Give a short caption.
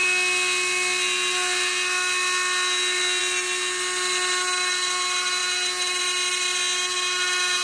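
A cheap handheld rotary tool, mounted as the spindle of a homemade CNC mill, running at high speed with its bit cutting into a block of wood. It makes a steady high whine of several fixed tones.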